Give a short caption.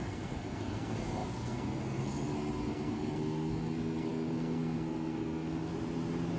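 Diesel engine of a large coach running as the bus manoeuvres.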